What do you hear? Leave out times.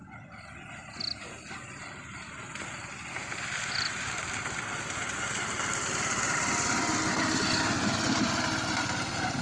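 A passing vehicle.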